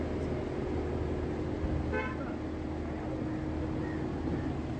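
A car horn gives one short toot about two seconds in, over a steady low hum.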